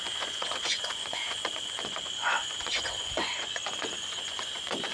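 Evening insect chorus: a steady high-pitched trill that holds throughout, with scattered faint clicks and one sharper click near the end.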